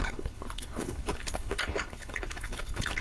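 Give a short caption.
Close-miked sounds of someone eating rice and curry with the hands, sped up to double speed: chewing and mouth smacking made of dense, quick wet clicks, with a few louder smacks.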